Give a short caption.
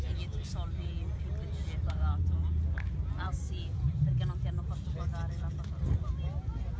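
Other people talking in the background over a continuous, uneven low rumble.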